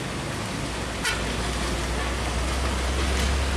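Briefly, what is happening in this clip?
Heavy diesel trucks passing on a wet road: a low, steady engine drone under the hiss of tyres on wet asphalt.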